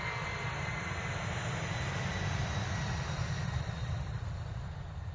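Twin-engine Boeing 767 jet at takeoff power, accelerating down the runway from a standstill: a loud jet roar with a deep rumble and a faint whine. It swells to a peak about four seconds in, then starts to fade.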